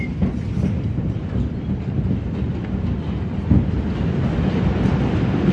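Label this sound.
rumble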